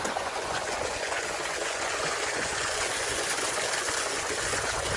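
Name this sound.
water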